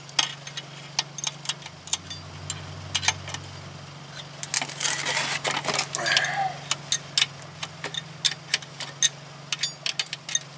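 Metal hand tools and steel bolts clinking and clicking in scattered sharp strokes as a wrench and bolts are handled at a truck's steel wheel hub and knuckle, with a steady low hum underneath.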